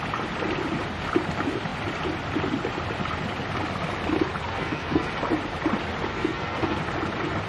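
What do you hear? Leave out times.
Steady running water with irregular low gurgles.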